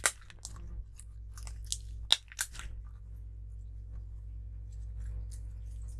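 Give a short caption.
Homemade sugar slime being squeezed in the hands, giving irregular wet crackles and pops.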